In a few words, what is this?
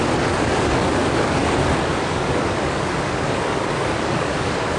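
ocean surf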